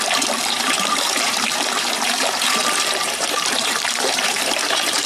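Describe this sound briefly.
Running water with a close, splashing trickle.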